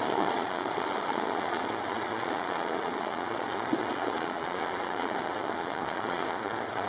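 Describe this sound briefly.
Steady rushing of canal water churned by a passing inland cargo convoy, with a faint low engine hum.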